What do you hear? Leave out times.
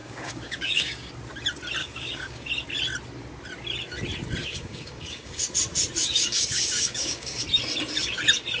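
Caged birds, among them cockatiels, flapping their wings in quick flutters.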